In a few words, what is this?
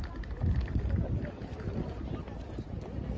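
wind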